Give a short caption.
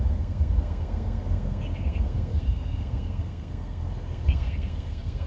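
Open-air ambience: a steady low rumble with birds chirping now and then.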